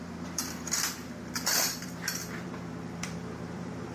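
Sharp metallic clicks and clacks from a BB gun being handled, about six of them, the loudest a little under two seconds in.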